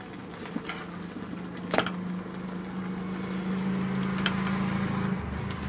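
Kitchen sounds: a steady low hum with a light hiss, and a few light clinks of utensils, the sharpest about two seconds in. The hum stops shortly before the end.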